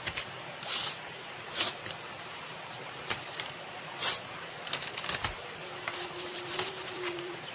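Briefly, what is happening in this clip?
A steady high-pitched insect trill, with scattered sharp clicks and knocks.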